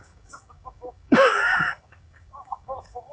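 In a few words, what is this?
human laughter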